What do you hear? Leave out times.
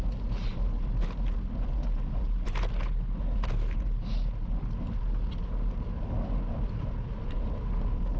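Bicycle tyres rolling along a gravel path: a steady low rumble with scattered sharp clicks and crackles from grit and stones under the wheels.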